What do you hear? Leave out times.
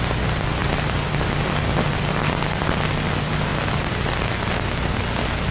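Surface noise of an old film soundtrack: steady hiss over a low hum.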